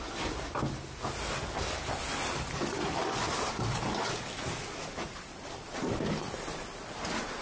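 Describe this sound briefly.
Footsteps and scuffs on a gritty concrete floor, with scattered knocks and scrapes against concrete walls, in a cramped concrete bunker room.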